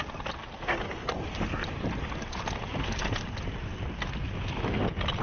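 Mountain bike descending a dry dirt trail: a steady low rumble of wind on the microphone and tyres rolling over dirt, broken by frequent small knocks and rattles from the bike and loose stones.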